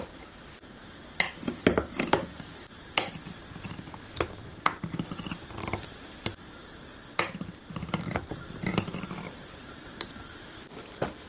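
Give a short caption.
Kitchen knife cutting through soft warabi mochi and knocking down onto a cutting board: irregular sharp taps and clicks, some in quick pairs.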